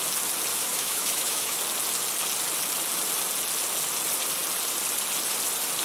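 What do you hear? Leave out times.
Steady rain falling: a dense, even hiss that holds at one level throughout, with no thunder.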